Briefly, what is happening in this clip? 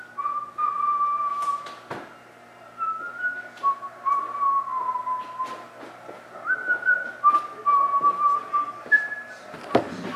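A person whistling a tune, one clear note at a time, stepping up and down in pitch.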